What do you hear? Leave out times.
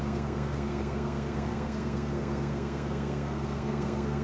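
Steady low mechanical hum made of several constant low tones, unchanging in level and pitch.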